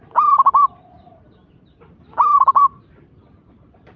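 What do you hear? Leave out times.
Zebra dove (perkutut) cooing.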